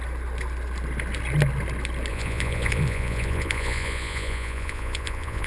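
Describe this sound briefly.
Muffled underwater noise picked up through a camera's waterproof housing: a steady low hum and hiss.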